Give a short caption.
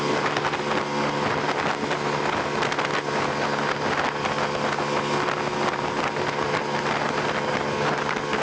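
Outboard motor of a small open boat running at a steady cruising speed under way, a constant even drone with a rush of wind and water over it.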